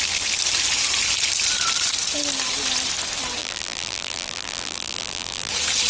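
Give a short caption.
Water poured onto an old oak tree, running and dripping down a crease in its trunk: a steady hiss of trickling and splashing water.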